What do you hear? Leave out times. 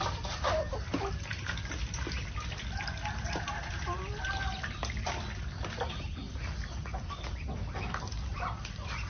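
Farmyard flock of chickens and ducks: hens clucking and ducks calling in short, scattered notes, with soft clicks over a steady low rumble.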